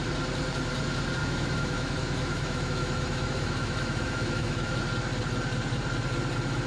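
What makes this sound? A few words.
car engine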